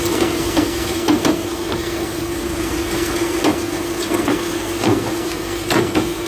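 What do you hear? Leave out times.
Hose-fed jet wash foam brush scrubbing a van's side panels, over a steady machine hum, with frequent short, sharp knocks.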